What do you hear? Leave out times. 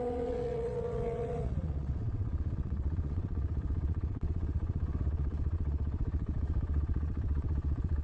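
Dirt bike engine running loud.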